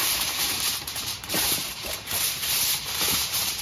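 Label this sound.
aluminium foil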